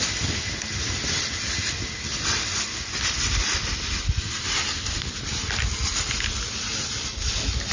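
Open wood fire burning down to embers, crackling softly with scattered sharp pops and a quick cluster of them near the end, over a low rumble.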